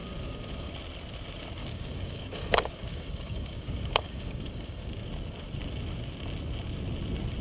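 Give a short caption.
Bicycle tyres rolling over a crushed-stone trail, a steady low rumble with wind on the microphone, broken by about six short sharp clicks.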